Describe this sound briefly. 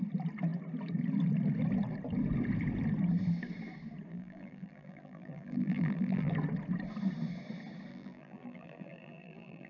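Scuba diver breathing through a regulator, heard underwater.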